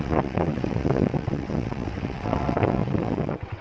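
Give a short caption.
Wind buffeting the microphone over motorcycle engines while riding.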